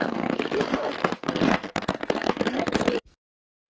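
Loud, harsh, crackling distorted sound full of sharp clicks, with a few sliding tones through it, that cuts off abruptly about three seconds in.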